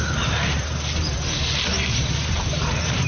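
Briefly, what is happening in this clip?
Insects buzzing steadily in a thin high tone, with footsteps crunching through dry fallen leaves and a few sharp crackles.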